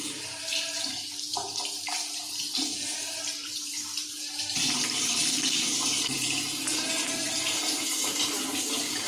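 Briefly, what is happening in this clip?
Bathroom tap running steadily into a ceramic washbasin.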